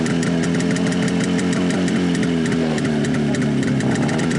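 Cotton motorcycle engine idling steadily, with a fast, even firing beat.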